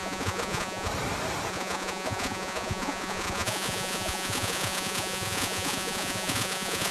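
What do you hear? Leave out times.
Steady rush of a tall waterfall's falling water.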